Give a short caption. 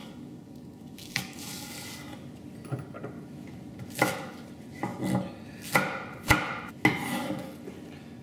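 Chef's knife chopping scallion, pickled chilies, ginger and garlic on a bamboo cutting board.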